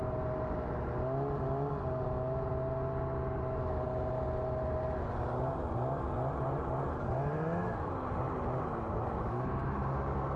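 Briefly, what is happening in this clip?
Ski-Doo snowmobile engine running hard under the rider, holding a steady pitch.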